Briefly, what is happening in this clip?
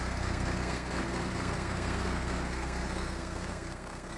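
Engine-driven mustard thresher running steadily while harvested mustard plants are fed in and threshed; the engine note holds a constant pitch.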